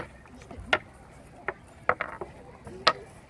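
Painted rocks clicking sharply against each other and the wooden board as they are set down in a tic-tac-toe game, several separate clicks spread over a few seconds.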